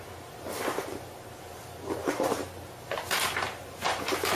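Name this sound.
knocking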